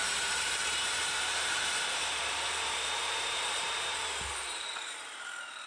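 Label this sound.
circular saw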